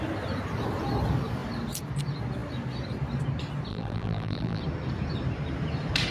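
Outdoor street ambience with a steady low rumble, faint bird chirps, and a few light clicks, the sharpest one about six seconds in.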